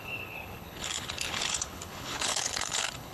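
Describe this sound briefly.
Broken sheet glass clinking and crunching in short, irregular bursts of sharp clicks.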